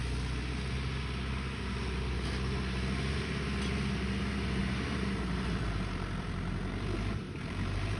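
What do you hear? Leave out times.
Sonalika tractor's diesel engine running steadily under load as it pulls a loaded grain trolley, heard loud and close with a deep, even hum.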